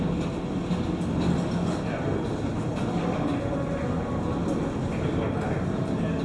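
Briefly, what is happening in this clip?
Air-cooled V-twin cruiser motorcycle engine idling steadily, a low uneven rumble.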